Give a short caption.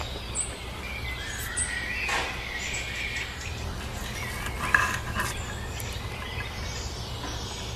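Outdoor ambience with birds chirping over a steady low background rumble.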